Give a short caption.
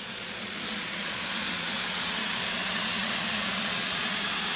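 Heavy super stock pulling tractor's multi-turbo diesel engine running steadily.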